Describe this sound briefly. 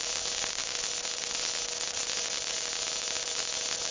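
Stock car's V8 engine running flat out at speed, picked up by an in-cabin camera as a harsh, crackling, distorted noise over a steady high drone.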